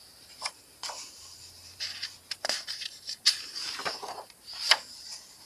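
Pages of a picture book being turned by hand: a string of short, crisp paper rustles and flaps, about seven of them over the first five seconds.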